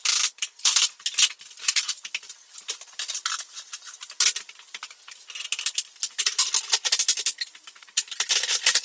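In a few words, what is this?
floor sander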